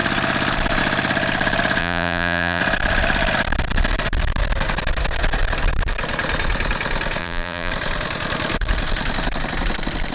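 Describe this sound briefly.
Single-cylinder Kubota ZT155 diesel engine of a two-wheel walking tractor running under load, chugging as it hauls a trailer of rice through mud.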